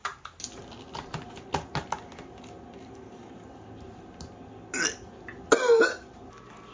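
Small clicks and knocks of hands working a thawed squid and its plastic zip-top bag, over a faint steady hum. About five seconds in, a person makes two short vocal noises, a second apart, that are louder than the handling.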